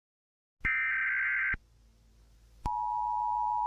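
Emergency Alert System broadcast tones: a harsh, buzzy data burst of about a second, then faint hiss, then about three seconds in the steady two-tone attention signal starts and holds.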